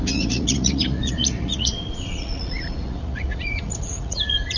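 Songbirds chirping: a quick, continuous run of short high chirps and whistled notes, over a low steady rumble.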